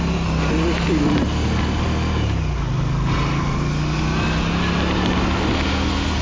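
Motorcycle engine accelerating under way, its note dropping at an upshift about two and a half seconds in, then climbing steadily to another upshift near the end.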